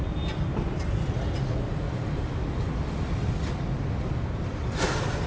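Steady low rumble of road traffic, with a short hiss about four and a half seconds in.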